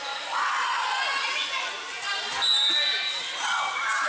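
Crowd and players' voices calling out in a gymnasium between volleyball rallies, with a few thumps of a ball bouncing on the court floor about two and a half to three seconds in.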